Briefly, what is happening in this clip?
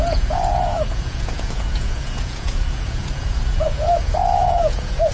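Spotted doves cooing.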